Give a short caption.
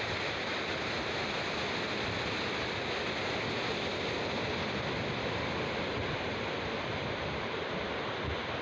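Steady rush of sea surf and wind, with a few brief low buffets of wind on the microphone.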